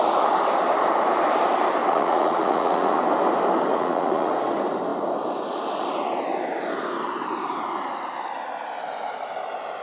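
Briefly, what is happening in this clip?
A radio-controlled model airplane's motor at high power during takeoff. The pitch rises as it speeds up.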